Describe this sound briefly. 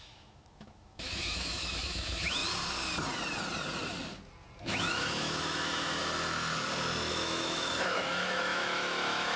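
Ryobi power drill driving a hole saw through the car's plastic rear bumper to open a cut-out for the exhaust tailpipes.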